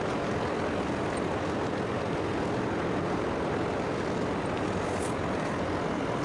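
Steady, unbroken rumble of ship engines across harbour water.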